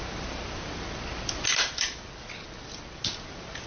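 Tiny Attacher mini hand stapler clicking as it drives a staple through stacked paper feathers: a quick run of three sharp clicks about one and a half to two seconds in, then one more a little after three seconds.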